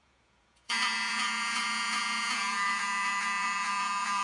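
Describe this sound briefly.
Fire alarm horns.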